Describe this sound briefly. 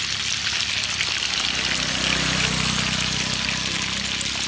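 Hot oil sizzling steadily as water snakes deep-fry in a wok.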